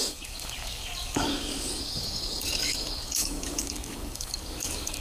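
Steel grill tongs clicking and clinking against a wire grill grate as sausages are turned: a few sharp metal clicks over a quiet background. A thin high steady tone runs for about two seconds starting a second in.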